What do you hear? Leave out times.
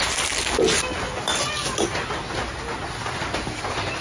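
Fritters sizzling in oil in an iron kadai while a metal spatula scrapes and clanks against the pan.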